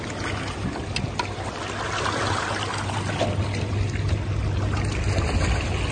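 Rushing water and a low wind rumble on the microphone at the shoreline, with a few light knocks and splashes as a fish is handled in a mesh keep net.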